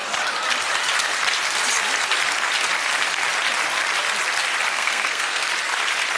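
Studio audience applauding, a dense, steady clapping of many hands.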